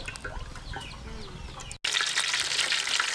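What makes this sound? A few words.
frying food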